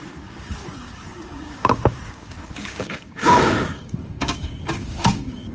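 A few sharp knocks and clinks of a metal samovar and its chimney pipe being handled, with one short burst of blowing into the pipe about halfway through.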